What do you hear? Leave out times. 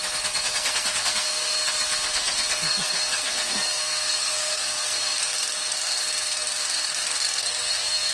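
Vacuum-cleaner blower motor running with a steady whine, blowing air into a homemade kerosene-fed jet engine.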